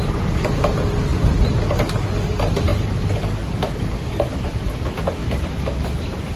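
Outdoor ambience under a thunderstorm: a low, steady rumble with scattered light ticks.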